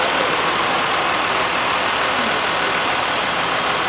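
A large coach bus idling close by: a steady, even engine drone.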